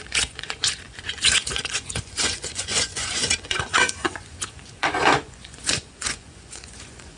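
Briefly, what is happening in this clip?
Slime being peeled out of silicone moulds and stretched by hand.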